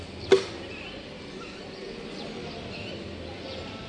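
A single sharp knock about half a second in, a long-handled garden hoe hitting the dug earth. Faint bird chirps follow over a steady outdoor background.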